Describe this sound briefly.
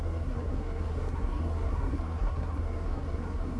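Vehicle driving on a road, heard from the vehicle itself: a steady low rumble of road and drive noise with a pitched running tone.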